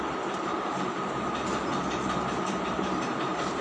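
A steady mechanical drone with a constant high whine running through it, unchanging in level.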